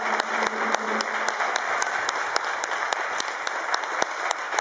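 Crowd applauding steadily: many hands clapping at once, audience and performers together.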